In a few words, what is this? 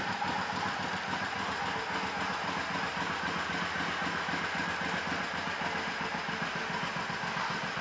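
motorcycle engine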